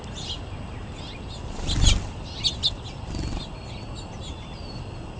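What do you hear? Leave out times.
Small songbirds chirping in scattered bursts.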